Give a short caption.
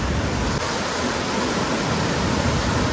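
Whitewater rapids of a fast mountain river rushing over boulders close by, a steady, unbroken noise of churning water.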